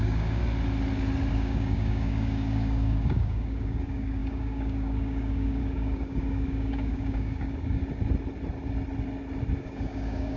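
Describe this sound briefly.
2017 John Deere 30G mini excavator's 23 hp diesel engine running while the boom and arm are worked, its note shifting as the hydraulic load changes.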